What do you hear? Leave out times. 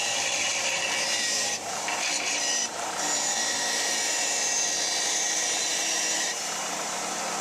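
An 8-inch bench grinder's motor running steadily while the rusty blade of a drawknife is held against the wheel, grinding the rust off with a harsh rasping hiss.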